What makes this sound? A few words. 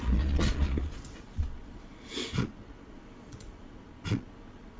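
computer mouse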